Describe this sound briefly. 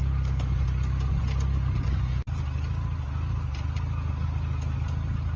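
Farm vehicle engine running steadily at low speed, a constant low drone.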